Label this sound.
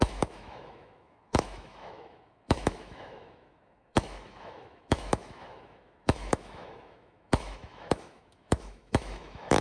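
fireworks cake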